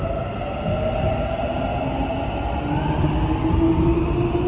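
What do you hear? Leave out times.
A Seoul Subway Line 7 electric train pulling out of the station and accelerating away.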